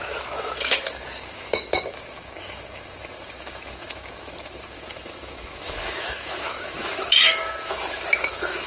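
Metal ladle stirring thick egg curry in a metal pot, scraping through the gravy and knocking against the pot a few times. The loudest knock, a ringing clank, comes about seven seconds in.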